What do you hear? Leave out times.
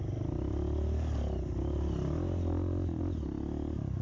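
Trail motorcycle (dirt bike) engine running steadily while riding, close to the microphone, its note rising and falling slightly with the throttle.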